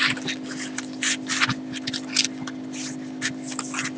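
Paper pages and envelopes of a handmade scrapbook album being handled, giving a string of short, faint rustles and scrapes over a steady low hum.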